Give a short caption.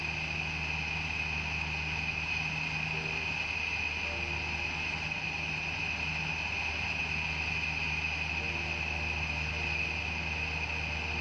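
Piper PA-23 Apache's twin piston engines and propellers heard from inside the cabin in flight: a steady, loud drone with a deep hum and a higher whine.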